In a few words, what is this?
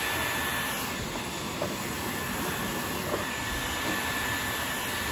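hair styler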